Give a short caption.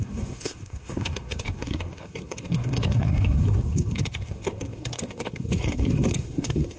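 Socket ratchet clicking in quick runs as a skid-plate bolt is turned in, with metal tool clinks and handling noise.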